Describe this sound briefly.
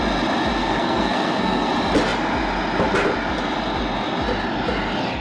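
Handheld gas brazing torch burning with a loud, steady hiss while it heats the copper suction-line joint on a refrigerator compressor.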